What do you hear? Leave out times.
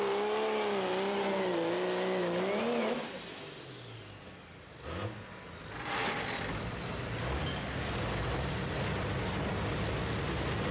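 Pulling vehicle's engine at full throttle under load, its pitch wavering up and down.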